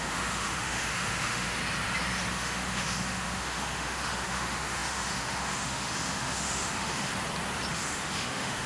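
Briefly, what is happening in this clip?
Swallows twittering in flight: short, scattered high chirps throughout, over a steady low rumble of distant traffic.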